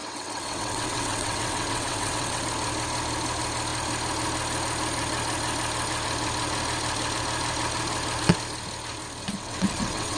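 Car engine idling steadily, heard close up under the open hood. A single sharp click about eight and a half seconds in.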